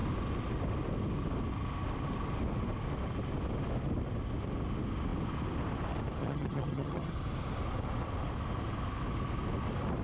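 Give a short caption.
Steady road and wind noise of a Royal Enfield motorcycle riding along the highway.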